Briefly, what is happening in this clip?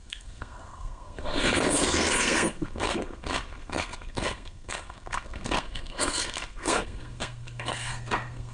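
A person eating cold acorn-jelly soup (muksabal).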